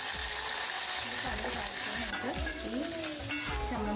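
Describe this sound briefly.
Shallots, dried red chillies, mustard seeds and curry leaves sizzling in hot rice bran oil while a spoon stirs them and clicks against the pan.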